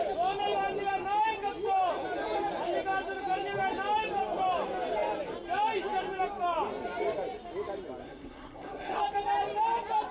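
Chatter of several people talking over one another, easing briefly about three-quarters of the way through.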